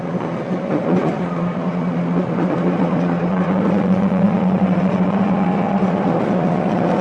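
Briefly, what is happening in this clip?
JR Kyushu 813 series electric train heard from inside its motor car KuMoHa 813-204. The traction inverter and motors whine in several tones that climb in pitch together as the train accelerates, with sharp clicks from the wheels over rail joints.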